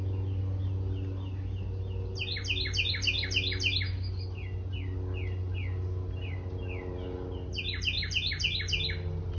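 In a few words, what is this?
bird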